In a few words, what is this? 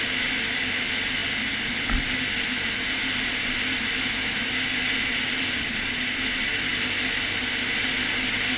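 ATV engine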